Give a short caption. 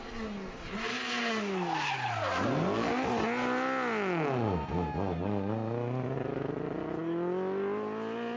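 Historic rally car engines revved hard through a tarmac stage, the revs sweeping up and dropping sharply with gear changes and throttle lifts. The sound cuts between several cars in turn.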